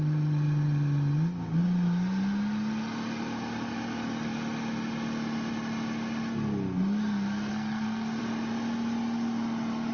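Off-road 4x4 engine working hard under load while climbing through deep mud. It holds high, steady revs, with two brief drops and recoveries, about one and a half seconds in and again about six and a half seconds in.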